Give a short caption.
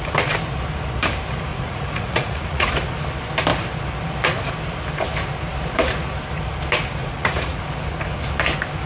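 A spoon tossing chopped vegetables in a plastic mixing bowl.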